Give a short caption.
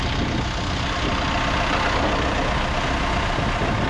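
Heavy diesel engines of a lorry and a loader running steadily at idle.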